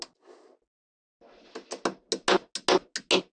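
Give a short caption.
Small magnetic balls clicking and snapping together as blocks of them are pressed onto a build, in quick runs of sharp snaps with a light rattle and brief pauses between runs.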